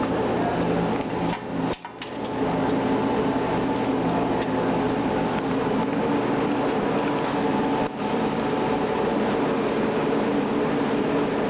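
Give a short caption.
Loud, steady machinery hum with a dense rattle running through it, typical of kitchen equipment such as fans or refrigeration.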